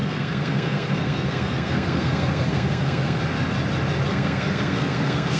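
Diesel locomotive DF.2053 of Myanma Railways running with a steady low engine hum as its passenger train pulls slowly out of the station. About five and a half seconds in, a hiss starts suddenly.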